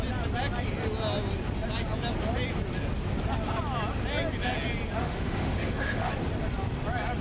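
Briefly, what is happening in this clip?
A jump plane's engine droning steadily inside the cabin during the climb, with wind noise and muffled voices of passengers talking over it.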